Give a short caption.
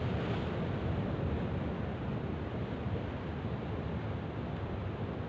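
Sea waves breaking and washing against shoreline rocks, a steady surf noise, with wind rumbling on the microphone.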